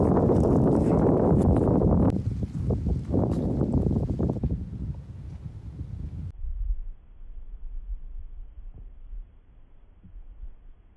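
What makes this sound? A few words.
wind noise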